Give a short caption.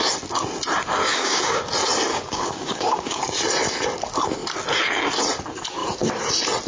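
Close-miked ASMR eating sounds: wet chewing and mouth noises as a man eats a saucy stewed chicken leg, with the meat being pulled apart in gloved hands. The sound is a dense, irregular run of wet clicks and smacks with no pauses.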